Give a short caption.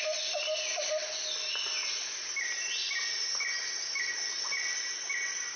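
Birds calling and chirping.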